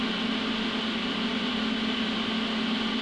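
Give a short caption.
Cooling fan of the AHP Alphatig 200X inverter welder running: a steady whir with a low hum.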